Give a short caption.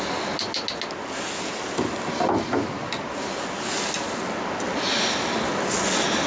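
Light metallic clicks and rubbing from hands seating a .45 Long Colt bullet in the muzzle of a Hawken muzzle-loading rifle.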